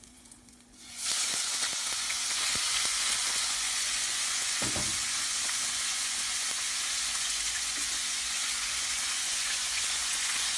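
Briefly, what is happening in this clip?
Small pieces of raw chicken sizzling in oil in a hot non-stick frying pan over high heat.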